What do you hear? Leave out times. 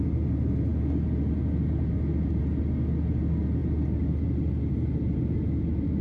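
Cabin noise of a Boeing 737-800 climbing out after takeoff, heard from a window seat over the wing: a steady, loud rumble from its CFM56-7B engines and the airflow.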